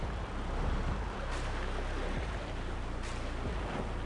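Wind rumbling on the microphone over sea water washing against shoreline rocks, with a short hissing swish about every second and a half.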